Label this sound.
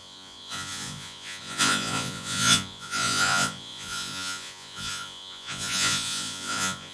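trowel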